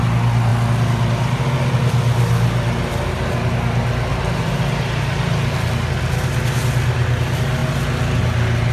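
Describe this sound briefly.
An engine running steadily at a constant speed, a low even hum that holds without change.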